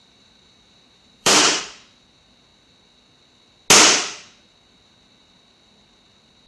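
WE XDM 4.5 gas blowback airsoft pistol firing three single shots on green gas, about two and a half seconds apart. Each shot is a sharp crack that dies away within about half a second. It is shooting 0.20 g BBs through a chronograph at about 309 fps.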